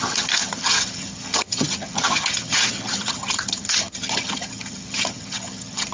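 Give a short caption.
Hands squishing, stretching and poking a soft fluffy slime in a plastic tub, making irregular clicks and pops.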